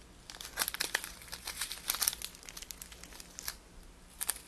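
Thin plastic bags of diamond painting drills crinkling in irregular bursts as they are handled, with a short lull about three seconds in.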